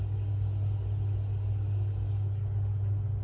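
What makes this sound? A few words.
washing machine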